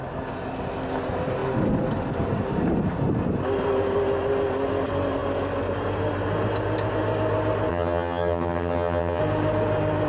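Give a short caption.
Diesel engine of a tracked drain-pipe laying trencher running steadily under load.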